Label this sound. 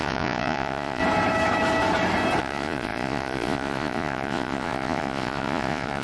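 passenger train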